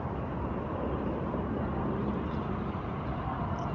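Road traffic: a steady rush of car noise, swelling a little about two seconds in.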